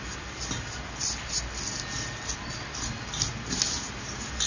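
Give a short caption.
A hand mixing spice-coated spiny gourd slices and potato sticks in a stainless steel bowl: faint, irregular squishing and clicking as the wet pieces knock against each other and the metal.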